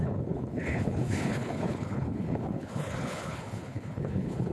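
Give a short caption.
Ocean surf washing onto a sandy shore, with wind buffeting the microphone.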